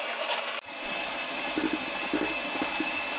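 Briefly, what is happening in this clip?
Electric hand mixer running at speed, its beaters whipping eggs and sugar in a stainless steel bowl, with a steady high motor whine and the beaters knocking against the side of the bowl.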